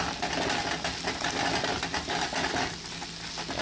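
Canned corned beef and onions sizzling in a nonstick frying pan while a fork breaks up the beef, with many quick scrapes and taps against the pan.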